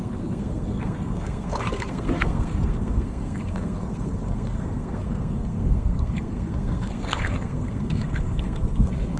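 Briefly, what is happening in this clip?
Water sloshing and dripping as a wet cast net is gathered and arranged by hand by a man wading waist-deep, with scattered small drips and splashes. Under it runs a steady low rumble of wind on the microphone.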